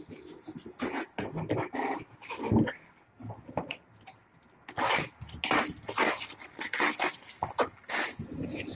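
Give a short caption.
Cardboard handling noise as an Upper Deck hockey card box is taken from its case and set on a glass table.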